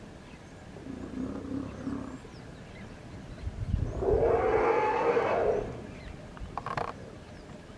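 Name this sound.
elephant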